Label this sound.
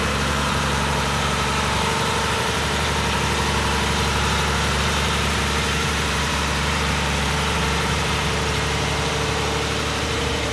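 truck engine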